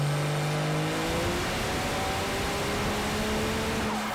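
Diesel pickup truck engine revving hard under load on a chassis dyno, its pitch climbing slowly, over a heavy rush of exhaust and turbo noise.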